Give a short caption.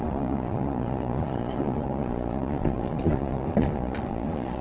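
Helicopter running steadily after landing: an even, low rumble with hiss.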